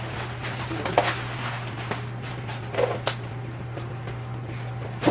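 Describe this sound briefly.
Scattered light clicks, knocks and rustles of hands fitting the plastic seat and fabric cover of a baby swing, over a steady low hum.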